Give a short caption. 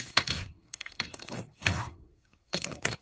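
Hands pressing and kneading slime in a bowl: sticky squelches and quick popping clicks of trapped air, in several separate takes with short pauses between.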